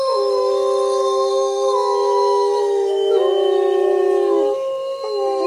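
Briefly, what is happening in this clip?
A wolf pack chorus howling: several wolves howl at once in long, overlapping calls that slide up and down in pitch.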